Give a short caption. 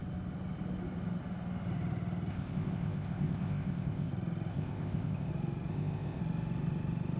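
Motorcycle engine running steadily under way, heard from on the moving bike.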